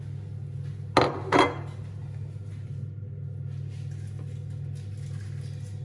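Two sharp clinks of kitchen crockery about half a second apart, over a steady low hum.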